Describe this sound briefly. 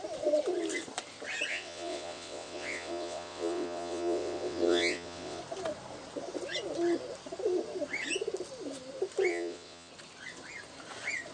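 Domestic pigeons cooing over and over, low rolling coos following one another with hardly a break, with short high chirps scattered among them.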